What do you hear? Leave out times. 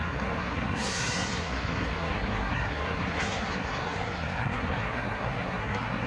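Steady low outdoor rumble.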